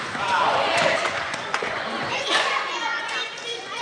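Children's voices calling out during floorball play in a sports hall, with scattered sharp clicks of plastic sticks and ball knocking on the floor.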